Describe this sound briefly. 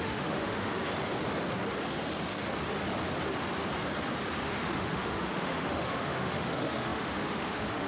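Tank cars of an oil train rolling past at speed: steel wheels running loud and steady on the rails.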